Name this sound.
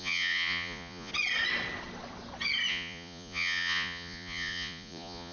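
bird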